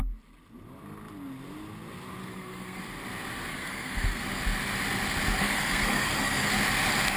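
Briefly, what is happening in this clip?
Sea-Doo RXT 260iS jet ski accelerating away from slow speed, its engine rising in pitch and building to a loud steady high-speed run with wind and water rushing over a helmet-mounted microphone.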